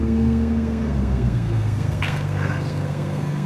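A steady low mechanical hum, like a motor or engine running, that shifts to a lower pitch about a second in, with a brief soft noise just after the midpoint.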